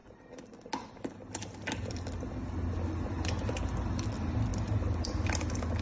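Pot of soup stock cooking, with scattered sharp pops and clicks. A steady low rumble comes in about one and a half seconds in.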